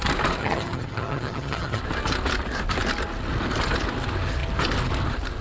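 Mountain bike rolling fast over a rough dirt trail: tyres crunching on gravel and the bike clattering over stones and roots, with wind rumbling on the camera microphone.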